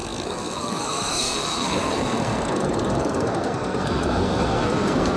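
Steady wind rumble on the microphone, mixed with small waves washing onto the shore.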